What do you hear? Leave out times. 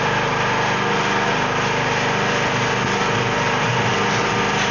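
Steady hum of a small motor running at a constant speed.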